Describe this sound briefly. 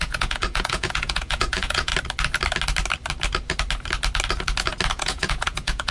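Fast, continuous typing on a Cidoo ABM084 mechanical keyboard fitted with Cidoo Matte switches and DS PBT Cherry keycaps: a dense, steady stream of keystrokes with no pauses.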